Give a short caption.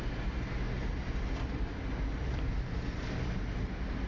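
Steady low rumble of a car driving along a city road: engine and tyre noise heard from inside the moving car, with other traffic alongside.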